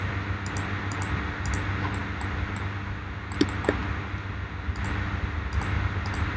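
Scattered light clicks of a computer mouse, with a sharper pair about three and a half seconds in, over a faint steady hum.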